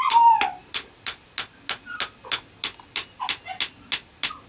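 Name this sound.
knife handle tapping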